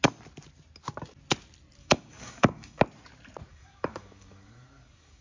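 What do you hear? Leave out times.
Knife chopping food.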